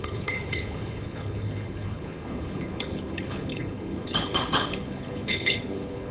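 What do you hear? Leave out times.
A metal spoon clinking against a glass bowl while stirring a little liquid.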